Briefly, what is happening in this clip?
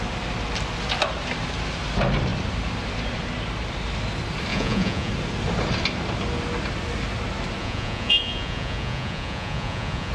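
Diesel engine of a tracked excavator running steadily, its low hum rising and falling a little as it works.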